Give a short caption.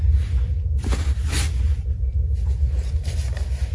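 Cloth rustling as clothes are handled, folded and laid on a pile.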